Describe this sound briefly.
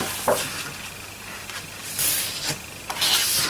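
Pages of a large photobook being turned by hand: the thick glossy paper swishing and rustling in several short bursts, with a few light ticks as the pages flip and land.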